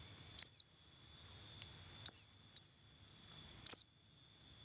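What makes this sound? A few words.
white-eye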